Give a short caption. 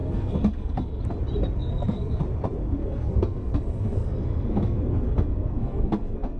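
Narrow-gauge railway carriage running along the track, heard from an open window: a steady rumble of wheels on rails with irregular clicks as the wheels cross rail joints.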